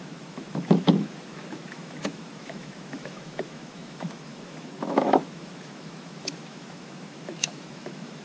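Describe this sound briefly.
Knocks and bumps against the hull of a plastic sit-on-top fishing kayak.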